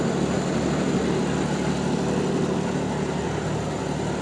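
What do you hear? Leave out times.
Kirloskar XL90 diesel engine of a 125 kVA generator set running steadily.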